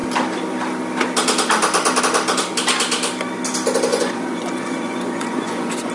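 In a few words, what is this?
ratchet wrench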